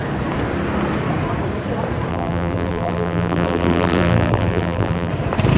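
Busy street ambience: a steady hubbub of many passers-by's voices mixed with general city noise, growing a little louder toward the end.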